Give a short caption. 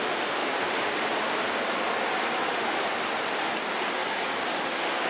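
Steady rushing noise of an indoor swimming pool during a race, the water churned by swimmers' strokes and kicks.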